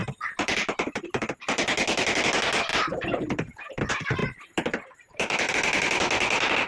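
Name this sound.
power drill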